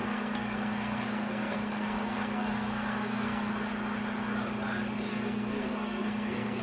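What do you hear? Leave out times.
Steady low mechanical hum, unchanging throughout.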